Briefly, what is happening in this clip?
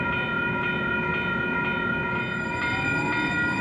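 Railroad grade-crossing warning bells ringing steadily as a train runs through the crossing.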